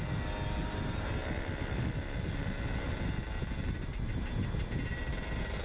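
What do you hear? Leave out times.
Yamaha F1ZR's tuned two-stroke single-cylinder engine running steadily while riding at road speed, heard with heavy wind rumble on the camera microphone.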